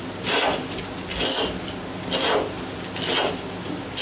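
Generation Green G2 bottle cutter's scoring wheel rasping on the glass of a wine bottle as it is turned, in four short scrapes about a second apart: a score line being cut around the bottle.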